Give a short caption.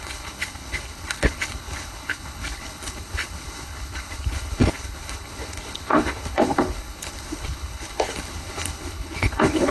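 Scattered clicks and clinks of a screwdriver and metal parts being worked by gloved hands on a Honda Dio scooter's carburetor.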